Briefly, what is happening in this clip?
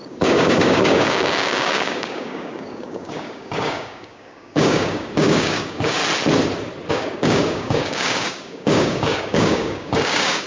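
A 30 mm firework cake firing shot after shot in quick succession, each shell launching and bursting.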